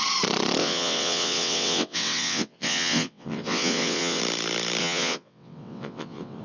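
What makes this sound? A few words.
impact driver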